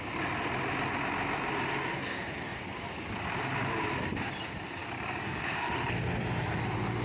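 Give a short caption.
Diesel engine of heavy earthmoving machinery running, with rough mechanical noise over it.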